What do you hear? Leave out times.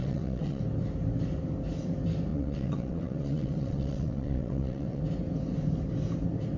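Steady low background hum and rumble with a faint constant tone running through it, and a few faint ticks.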